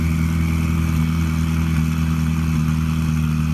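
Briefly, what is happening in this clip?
McLaren 570S's 3.8-litre twin-turbo V8 exhaust.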